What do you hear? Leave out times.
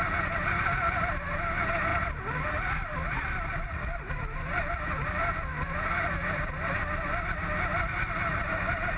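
Electric motor and gear train of an Axial R/C scale rock crawler whining as it crawls, the pitch rising and falling with the throttle, over a heavy low rumble on the truck-mounted camera's microphone.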